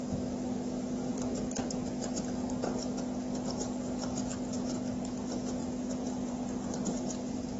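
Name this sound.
keyboard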